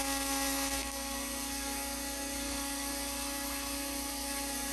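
Pneumatic die grinder spinning a small grinding stone against the jaws of a mini lathe's spinning three-jaw chuck, over the lathe's steady motor whine. A loud air hiss drops off sharply about a second in, leaving a quieter steady running sound.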